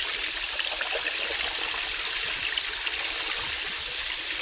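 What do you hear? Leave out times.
Steady, crackling hiss of moving water picked up underwater, with no whale calls standing out.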